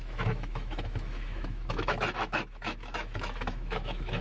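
Ice scraper scraping snow and ice off a car windshield in repeated rough strokes, heard from inside the car.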